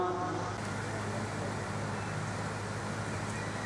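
A man's voice over a microphone trails off in the first half second. After it comes a steady background noise with a constant low hum.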